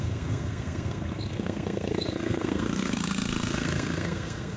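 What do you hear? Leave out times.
Passing motor vehicle traffic.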